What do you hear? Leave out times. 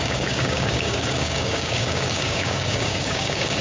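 Tamarind broth with dried fish boiling in a pan: a steady bubbling fizz with many small pops.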